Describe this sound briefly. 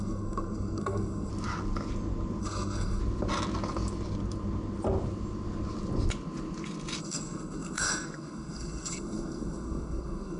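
Food-prep handling sounds: a few sharp knocks and clinks against a stainless steel mixing bowl, and a stretch of crinkling and tearing as a foil cream-cheese wrapper is peeled open.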